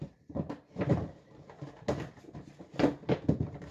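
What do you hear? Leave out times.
Small plastic toys being handled and set down, giving a string of sharp knocks and clatters with rustling between them.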